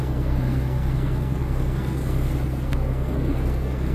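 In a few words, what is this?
boat engine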